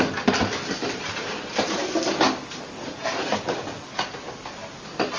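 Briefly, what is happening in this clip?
Scattered light clicks, knocks and rustles of a blue plastic hamster cage with a wire-mesh lid being handled and carried.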